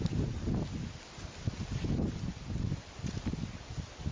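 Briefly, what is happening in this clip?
Footsteps of people walking along a dry grassy forest track, with rustling of grass and a low, uneven rumble of wind on the camera's microphone.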